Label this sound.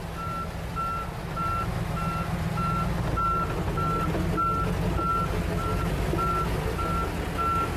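reversing alarm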